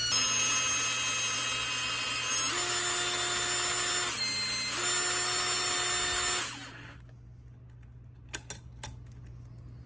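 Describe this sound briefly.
Power drill spinning a brake cylinder hone inside a motorcycle brake caliper's cylinder bore, lubricated with brake fluid, to clean up the corroded bore.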